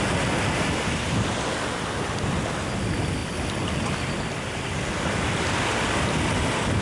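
Steady wind buffeting the microphone over the wash of the sea, with no other distinct sound; it cuts off just before the end.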